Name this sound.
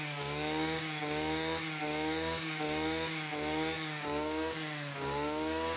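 brush cutter engine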